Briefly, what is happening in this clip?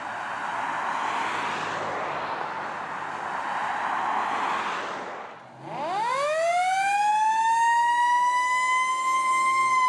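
Road traffic noise as an ambulance and cars pass, swelling and fading, with a faint steady tone underneath.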